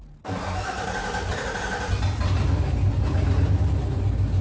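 A Ford 5.0 V8 on a Megasquirt ECU catching and running on its first fire. It starts suddenly about half a second in, and from about two seconds in settles into a steady, low, pulsing run.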